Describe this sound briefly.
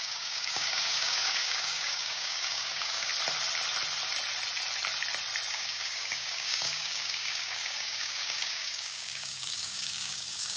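Pieces of singhi (stinging catfish) frying in hot mustard oil in a kadai, a steady sizzling; in the later part a steel spatula turns the fish, adding scrapes against the pan.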